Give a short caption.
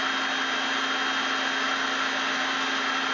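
850 W La Germania vacuum cleaner running steadily with an even motor whine.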